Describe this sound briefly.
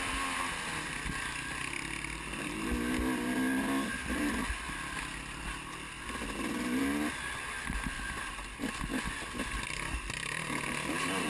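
KTM enduro motorcycle engine heard from on board, revving up and falling back again and again as the rider works the throttle over a rough dirt trail.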